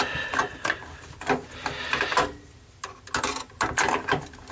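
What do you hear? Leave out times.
A vacuum cleaner with a narrow crevice tool runs steadily with a constant hum and rush of air, sucking dust out of the inside of a desktop computer case.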